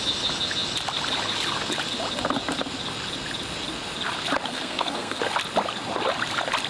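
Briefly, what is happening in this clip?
Wet mud squelching and shallow water splashing and trickling in irregular bursts as mussels are dug out of the mud by hand. A steady high thin tone runs underneath.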